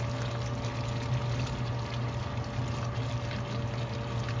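Chopped carrots sliding out of a ceramic bowl into a stainless steel pan of chicken in tomato sauce, with a few soft knocks and a wet pouring sound, over a steady low hum.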